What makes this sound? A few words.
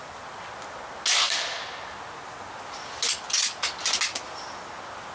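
air rifle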